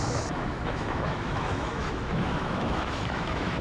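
Ice hockey rink sounds: skate blades scraping and carving the ice around the goal crease over a steady noisy rush, with a few sharp knocks, the loudest near the end.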